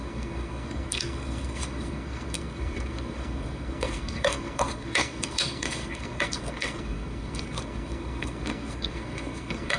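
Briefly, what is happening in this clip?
Metal spoon clinking and scraping against a stainless-steel bowl of snow, in clusters of sharp clicks with quieter stretches between, along with the crunch of snow being bitten and chewed.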